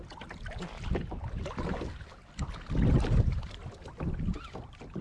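Wind buffeting the microphone in uneven gusts over water slapping against a plastic kayak's hull, the strongest gust about three seconds in.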